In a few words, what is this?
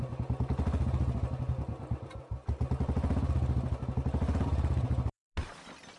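motorcycle engine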